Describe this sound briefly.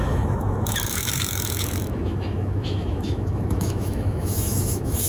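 Handmade Awagami washi paper rustling and scraping as hands smooth it flat on a mat, in several stretches of paper noise.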